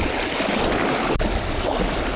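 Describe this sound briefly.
Small waves lapping and washing over a rocky shoreline, with wind rumbling on the microphone.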